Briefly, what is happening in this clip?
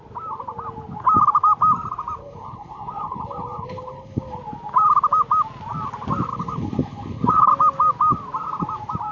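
Zebra dove cooing.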